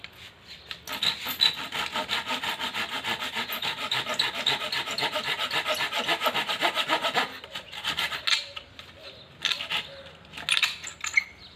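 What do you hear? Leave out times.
Hand pruning saw cutting through a weathered wooden pole in quick back-and-forth strokes.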